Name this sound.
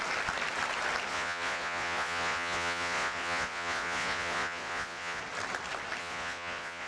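audience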